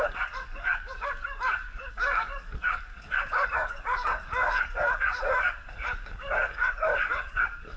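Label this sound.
dog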